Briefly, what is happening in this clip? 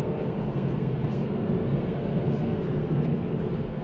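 Kia Ceed SW's 1.5 T-GDI turbocharged petrol engine pulling under load, with tyre and road noise, as the car is driven briskly.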